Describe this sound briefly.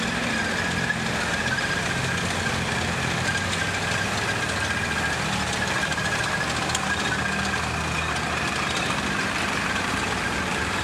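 Engines of WWII tracked armoured vehicles, among them an M4 Sherman tank, running steadily as the tanks drive slowly past.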